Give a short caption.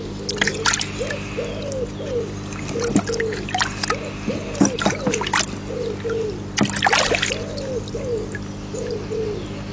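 Water sloshing and splashing in a plastic washing-up bowl as a Cold Steel Trail Hawk's steel head is rinsed by hand, with occasional knocks of the head against the bowl.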